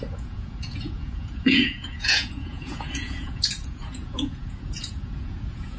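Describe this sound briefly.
Slurping spoonfuls of chicken soup, with small mouth and spoon clicks and chewing between sips.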